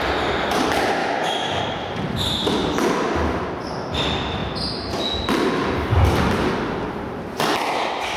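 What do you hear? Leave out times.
Squash ball being struck by rackets and smacking off the court walls in an irregular series of sharp hits, with players' shoes squeaking on the wooden court floor.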